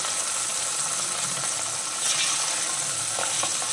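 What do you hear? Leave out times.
Hot oil sizzling loudly as a masala-coated whole fish is laid in to fry.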